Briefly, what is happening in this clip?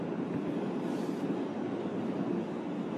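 R160 subway train running between stations, heard from inside the car: steady noise of wheels on rail and running gear.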